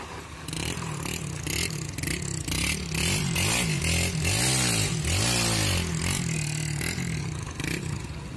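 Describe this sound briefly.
Motorcycle engine running under way, its pitch rising and falling several times as the throttle is opened and closed, over a loud rough rushing noise.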